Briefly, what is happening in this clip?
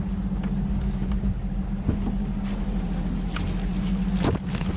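Off-road truck engine running steadily at crawling speed on a rough trail, with frequent sharp knocks and thumps as the truck jolts over the ground.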